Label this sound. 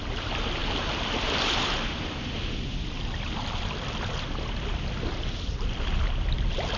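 sea waves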